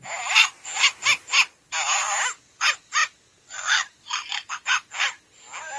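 Oriental kittens meowing in a rapid run of short, harsh calls, with one longer drawn-out meow about one and a half seconds in.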